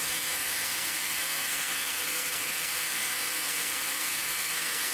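2x72 belt grinder running unloaded at about 35% speed, its abrasive belt spinning on a 3D-printed PLA drive wheel and tracking true: a steady hiss of the belt with faint steady motor tones beneath.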